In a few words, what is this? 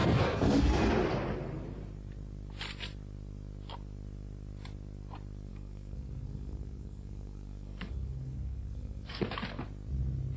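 explosion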